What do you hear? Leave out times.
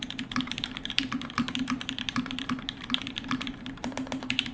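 Continuous typing on a Cannonkeys Satisfaction75 mechanical keyboard with lubed and filmed JWK Giants switches in an FR4 plate, burger-mounted, under GMK keycaps. A dense stream of keystrokes, broken by a few short pauses.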